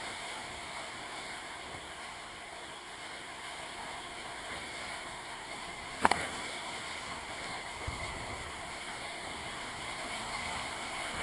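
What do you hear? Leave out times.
Whitewater rapids rushing close around a kayak running a steep river, a steady noise.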